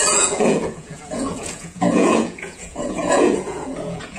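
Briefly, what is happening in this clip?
Pigs in a pen, a boar with gilts, giving a series of short grunts and calls.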